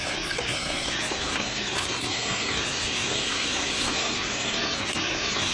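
Country chicken pieces sizzling steadily in hot oil in a karahi, with a few light clicks of a metal spatula against the pan as they are stirred.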